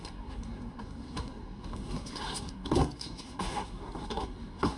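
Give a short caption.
Handling noises of unpacking a pressure washer kit: scattered clicks and knocks of plastic parts, hose and packaging being lifted and set down in a cardboard box.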